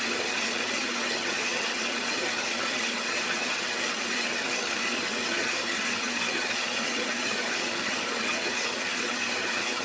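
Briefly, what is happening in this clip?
Coffee roaster running steadily.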